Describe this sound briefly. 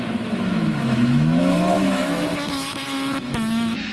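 Honda Civic Type-R R3C rally car engine running hard at a steady pitch.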